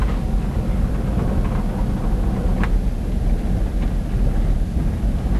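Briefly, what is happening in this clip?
Land Rover Defender driving over a rutted dirt track, heard from inside the cab.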